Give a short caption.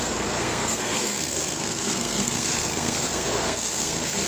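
LASKI F500H stump grinder running steadily under load as its cutting wheel grinds into an ash stump. The engine note wavers slightly as the wheel bites into the wood.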